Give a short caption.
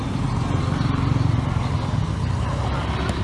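Outdoor ambience at a football pitch.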